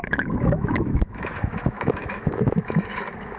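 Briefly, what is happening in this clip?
Muffled sloshing and gurgling of seawater around a camera held at and under the surface, with many sharp clicks and knocks scattered through it.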